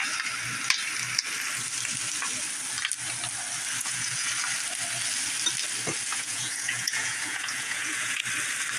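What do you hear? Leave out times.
Tofu, egg and seaweed sizzling in a frying pan as they are stirred, with sharp clicks of the utensil against the pan.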